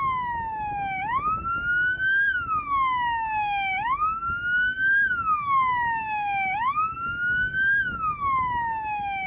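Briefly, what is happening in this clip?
Vehicle siren wailing.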